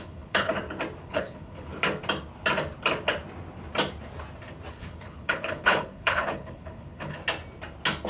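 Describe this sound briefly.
Irregular clicks, taps and rattles of hand tools and internal parts of a Lavazza Espresso Point EP 2100 capsule coffee machine being dismantled by hand.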